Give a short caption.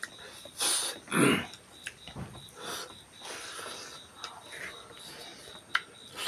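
Mukbang eating sounds: wet mouth clicks and chewing noises from people eating rice and braised beef trotter with their hands, close to the microphone.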